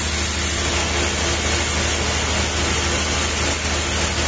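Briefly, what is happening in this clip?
Large stationary band sawmill running while a big trembesi log is sawn, a steady low hum under a broad hiss.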